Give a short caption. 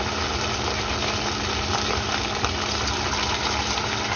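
Marinated pork pieces deep-frying in hot oil: a steady sizzle with many small crackles and pops, over a steady low hum.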